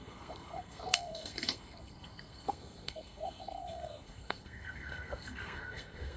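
A dove cooing: several short, low coos, with a few sharp clicks between them. From about two-thirds of the way in, higher, steadier bird notes join.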